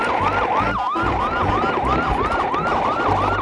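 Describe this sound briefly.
Siren: a rising wind-up.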